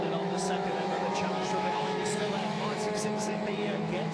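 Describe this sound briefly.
Engines of a pack of banger racing cars running and revving together as they race round a shale oval, several engine notes overlapping and shifting in pitch, with scattered sharp clicks and knocks.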